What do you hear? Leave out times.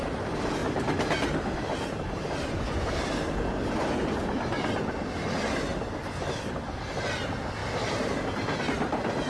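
Double-stack intermodal freight train passing close by at speed: a continuous loud rumble of steel wheels on rail, with repeated clicks as the wheels cross the rail joints, swelling louder in places as the well cars go by.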